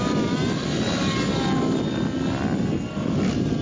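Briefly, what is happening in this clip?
An RC helicopter's YS 91 nitro glow engine and rotor run at high revs in flight.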